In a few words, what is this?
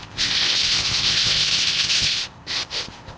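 sandpaper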